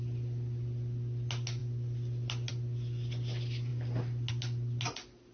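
Duraflame electric log set running with a steady low hum, broken by several pairs of sharp clicks. The hum cuts off suddenly about four and a half seconds in as the unit is switched off.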